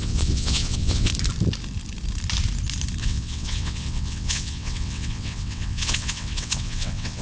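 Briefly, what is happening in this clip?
Brush-pile bonfire burning, with frequent sharp crackles and pops over a low, steady rumble.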